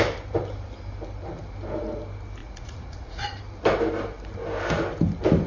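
A wooden spoon stirring a thick flour-and-water sourdough starter in a glass dish, the spoon scraping and tapping against the glass in a run of short strokes, busiest from about four seconds in.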